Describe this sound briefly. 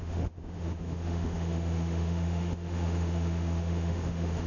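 Newly repaired Tohatsu outboard motor running steadily, driving a small aluminium jon boat under way, with wind noise on the microphone.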